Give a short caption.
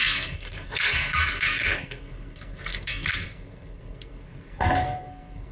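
Clams in their shells and pasta clattering and sliding from a frying pan onto a stainless-steel serving platter, in several rattling bursts of shell on metal.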